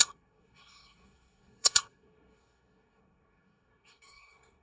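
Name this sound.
cat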